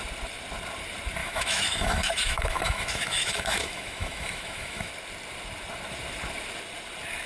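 Shallow mountain river rushing over stones, a steady wash of water. Between about one and a half and three and a half seconds in, a few sharp knocks and low rumbles of handling sound over it.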